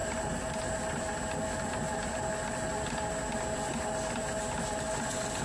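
Mini thermal-transfer ribbon slitter rewinder running, its motor and shafts turning with a steady hum and a thin high whine, with scattered light clicks.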